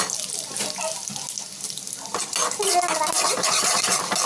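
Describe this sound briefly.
Peanuts frying in hot oil in a pan, sizzling and crackling while a steel ladle stirs and scrapes against the pan.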